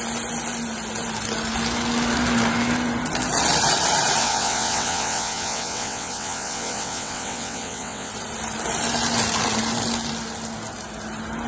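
Shark Navigator upright vacuum running with a steady motor hum and rush of air, pushed and pulled over carpet so that the sound swells and fades with each stroke. There is a light crunch as it sucks up a pile of glitter and small debris.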